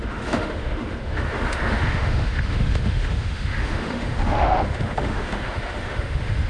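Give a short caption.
Mountain bike rolling along a dirt singletrack, its tyres crunching over packed dirt and gravel, with steady wind rumble on the camera microphone.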